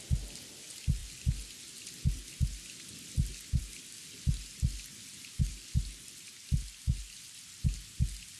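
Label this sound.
heartbeat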